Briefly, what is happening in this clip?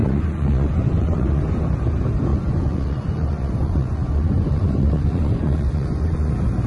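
Steady wind rumble on the microphone of a camera riding through traffic, with the vehicle's running and road noise underneath.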